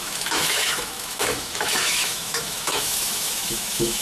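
Fish fillets sizzling steadily in a nonstick frying pan, with three sharp knocks of a utensil against the pan spread through the sound.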